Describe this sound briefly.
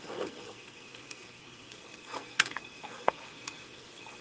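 Scattered small clicks and taps of fingers handling and pressing wiring and tubing onto a plastic model dashboard.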